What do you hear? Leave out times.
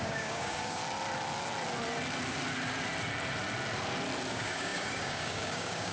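Engines of several demolition derby trucks revving hard over one another, their pitch wavering up and down as they accelerate across the dirt arena.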